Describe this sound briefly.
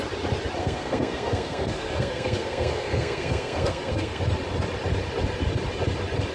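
Gujarat Mail express train's wheels clattering over rail joints in a fast, regular rhythm, heard loud from an open coach doorway.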